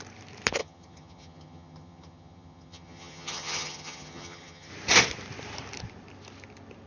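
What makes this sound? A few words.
bath mat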